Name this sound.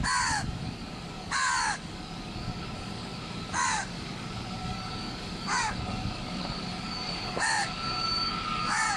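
bird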